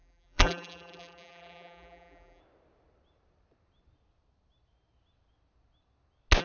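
Two rifle shots from an F&D Defense XAR folding AR-15 in .223, about six seconds apart, each a sharp crack followed by a long echo that fades over about two seconds.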